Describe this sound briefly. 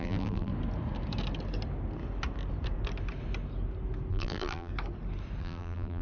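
Scattered sharp clicks and mechanical rattles over a steady low rumble.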